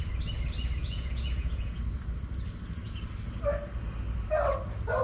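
Rural outdoor ambience: a steady high insect drone with a quick run of chirps in the first two seconds, over a low rumble. A few short animal calls come about four to five seconds in.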